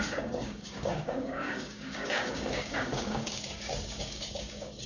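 A sick dog whimpering and whining in short high calls, heard through a laptop's speaker over a steady low electrical hum.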